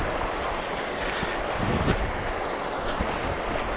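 Fast-flowing river water rushing steadily, with a few brief splashes from wading through it on foot.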